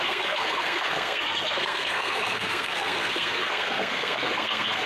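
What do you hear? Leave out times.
Steady rushing and trickling of a forest stream.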